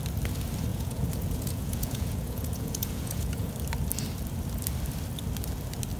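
Log campfire crackling, with scattered sharp pops and clicks over a steady low rumble.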